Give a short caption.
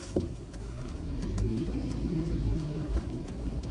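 Car engine and road rumble heard from inside the cabin: a steady low hum while the car waits.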